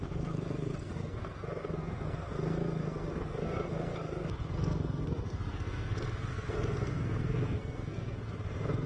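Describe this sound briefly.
Motorcycle engine running as the bike is ridden.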